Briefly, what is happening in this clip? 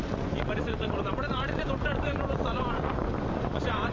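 Wind buffeting the microphone, a steady heavy rumble, with a vehicle running and indistinct voices underneath.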